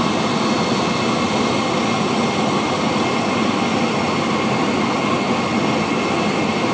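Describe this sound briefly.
Steady cabin noise of a Boeing 747-436 taxiing. Its Rolls-Royce RB211-524H turbofans are at low, unchanging thrust, heard from a window seat over the wing, with a faint steady whine above the hum.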